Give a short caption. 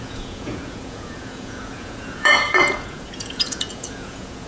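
Utensils and containers clinking and tapping against a mixing bowl as ingredients go in. The knocks come in short groups.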